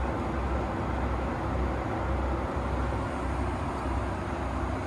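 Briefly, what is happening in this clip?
Steady in-flight cabin noise of a Boeing 757 airliner: the constant rush of jet engines and airflow, with a deep low rumble underneath.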